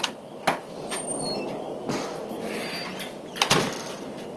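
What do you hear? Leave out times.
Thunder rolling after a lightning flash, building up and rumbling on steadily, broken by four sharp cracks or knocks.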